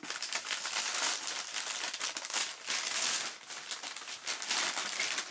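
Paper wrapping crinkling and rustling in irregular bursts as an ornament is unwrapped by hand.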